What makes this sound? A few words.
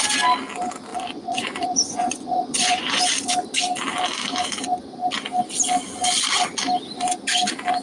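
surgical instruments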